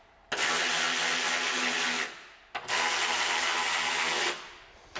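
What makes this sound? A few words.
cordless ratchet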